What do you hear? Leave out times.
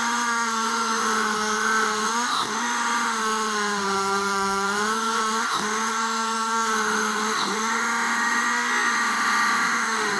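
Stihl chainsaw running at high revs while ripping lengthwise through a log in freehand milling.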